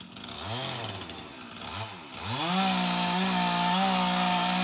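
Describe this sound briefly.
Chainsaw revving, its engine pitch sliding down and up a few times.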